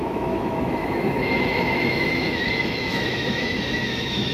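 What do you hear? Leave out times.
A train moving along the tracks with its wheels squealing on the rails.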